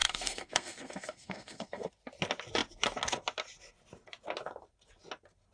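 A folded paper instruction manual being handled, with irregular rustling and crinkling of paper.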